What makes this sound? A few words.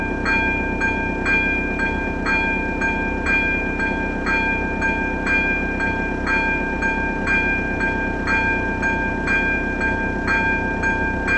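crossing bell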